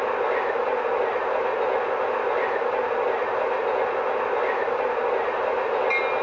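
MTH Alco RS-11 model diesel's Proto-Sound 3 engine sound running steadily from its onboard speaker. Near the end a repeated ringing ding starts, a little more than one a second.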